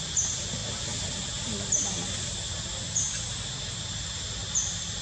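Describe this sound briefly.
Tropical forest ambience: a steady insect drone.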